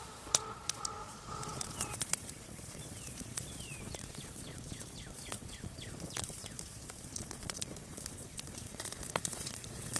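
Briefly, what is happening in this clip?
Campfire coals crackling with scattered sharp pops under a wire grilling grate, with birds calling in the background.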